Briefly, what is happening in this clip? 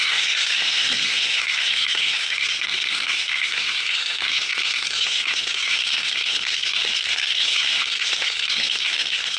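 Hot oil sizzling steadily with a dense fine crackle around meat-filled pirozhki pan-frying.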